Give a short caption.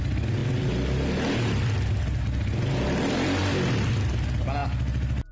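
Rusi Titan 250FI motorcycle engine running loud through an aftermarket slip-on exhaust and revved by hand at the throttle.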